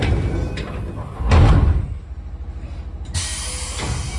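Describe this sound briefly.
Pneumatic sliding passenger doors of a 205-series electric train working during a station stop.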